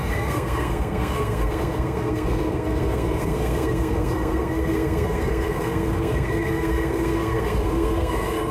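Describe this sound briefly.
Merseyrail Class 508 electric multiple unit running, heard from inside the carriage: a loud, steady rumble and rattle of the train under way, with a whine that holds through most of the ride.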